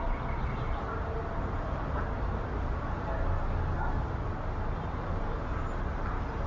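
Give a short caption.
Busy city-street traffic with passersby talking.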